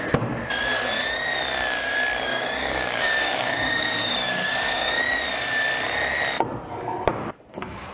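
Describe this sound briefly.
A pendulum crosscut saw running and making two long crosscuts through spruce construction planks.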